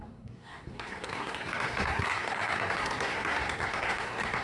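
Audience applauding, the clapping swelling in about a second in and keeping up steadily.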